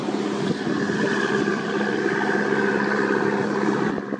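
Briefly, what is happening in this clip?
A motor cruiser's inboard diesel engine passing close by.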